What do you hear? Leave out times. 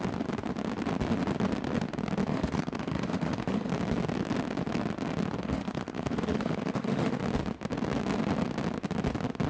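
Finale barrage of an aerial fireworks display: shells and comets firing and bursting in a dense, continuous run of overlapping bangs.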